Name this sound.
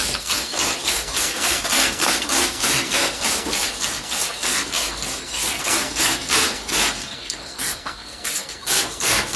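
spray bottle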